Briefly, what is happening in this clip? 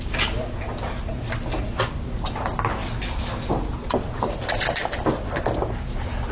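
Backgammon checkers clicking against the board and each other as they are moved, with dice rattled in a cup and rolled onto the board.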